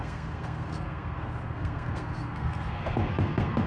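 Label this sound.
door knock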